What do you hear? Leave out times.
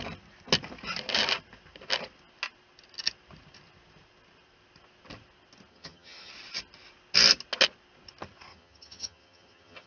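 Hand-tool work on the metal parts of an old chainsaw: scattered clinks and clicks of metal on metal.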